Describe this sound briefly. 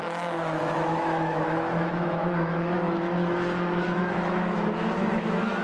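A pack of Mk1 VW Golf stock cars racing on a dirt oval, several engines running at high revs over one another.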